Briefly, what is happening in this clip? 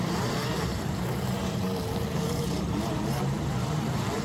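Several compact demolition derby cars' engines revving together, loud and continuous, their pitch rising and falling again and again as the cars accelerate to ram one another, with a few dull knocks from collisions.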